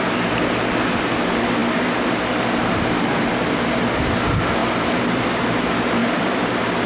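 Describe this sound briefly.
Stone-carving CNC router running: a steady mechanical whir and hiss with a low hum.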